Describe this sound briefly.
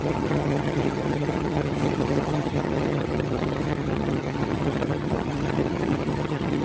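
Motorboat engine running steadily under way while towing a water-skier, mixed with wind on the microphone and rushing wake water.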